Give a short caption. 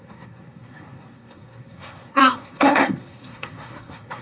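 Workshop handling noise: scattered knocks, clatter and rustling as tools and a plastic bucket are moved about.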